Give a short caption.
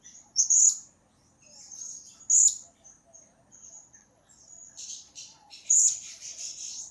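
Blue-crowned hanging parrot (serindit) calling.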